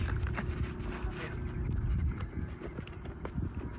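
Handling noise from a foam RC jet's battery bay as the battery is pushed forward: light knocks and rubbing over a steady low rumble.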